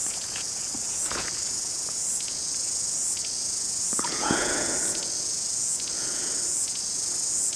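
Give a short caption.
Insect chorus in native forest.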